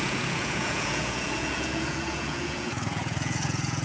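Small motorcycle and scooter engines passing on a road. A nearer engine's low, pulsing rumble comes in about three seconds in and grows slightly louder.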